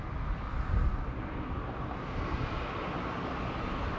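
Outdoor background noise: an irregular low rumble, with a steady hiss that builds from about one and a half seconds in.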